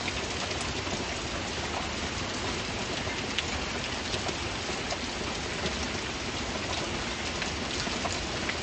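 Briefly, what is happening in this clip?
Heavy rain falling steadily, with many individual drops heard striking close by.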